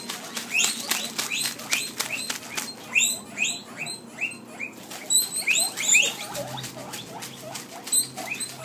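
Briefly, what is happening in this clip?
Guinea pigs wheeking.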